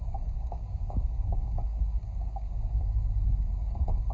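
Second-generation Skoda Octavia heard from inside the cabin while driving slowly over a rough unpaved track. There is a low, steady rumble with scattered irregular knocks and clicks.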